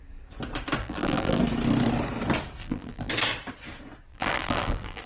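A cardboard box being opened with scissors: a dense rasping scrape as the blades cut through the packing tape and cardboard, followed by a few sharp clacks and knocks of cardboard being handled, the loudest two near the end.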